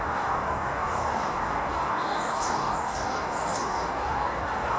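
Steady outdoor background noise, with small birds chirping faintly a few times around the middle.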